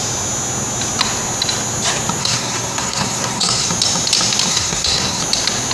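Wooden ramrod packing paper wadding down a small homemade cannon's steel barrel: irregular light clicks and taps, over a steady electrical hum.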